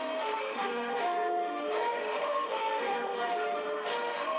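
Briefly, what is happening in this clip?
A ring of six church bells, tenor 13 cwt, rung full circle on ropes, striking one after another in continuous descending runs, the rhythm of English change ringing.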